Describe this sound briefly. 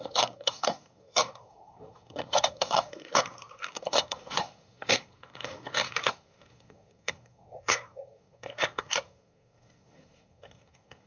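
Hand-cocked, belt-fed toy gun being pulled back and fired again and again.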